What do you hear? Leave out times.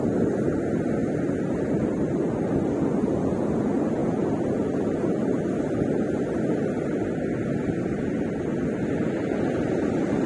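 Ocean surf breaking on the beach: a steady low rumble of waves with no distinct single crashes.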